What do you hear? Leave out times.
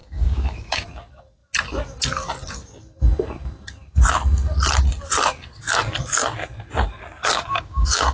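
Close-miked crunching and chewing of crisp raw green vegetables: sharp, irregular bites and chews with short pauses, typical of a mukbang eating sound.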